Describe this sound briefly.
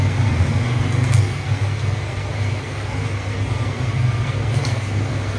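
A steady low hum of a fan or motor.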